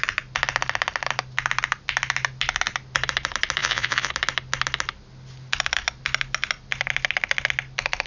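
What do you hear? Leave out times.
Typing on a QK75 mechanical keyboard with lubed and filmed Gateron Oil King linear switches, a POM plate and TMT Taho PBT keycaps.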